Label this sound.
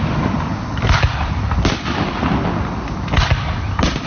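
fireworks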